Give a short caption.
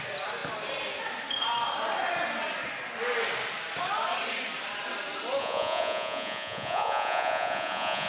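Several young people's voices calling and shouting during a ball game, with a few ball thuds against the wall and floor, echoing in a large sports hall.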